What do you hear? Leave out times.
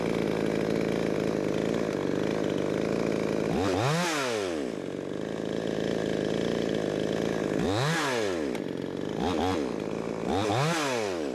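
Ported Coocheer 6200 two-stroke Chinese clone chainsaw with its muffler baffle cut out, idling steadily between quick throttle blips. Each blip makes the revs climb sharply and fall back.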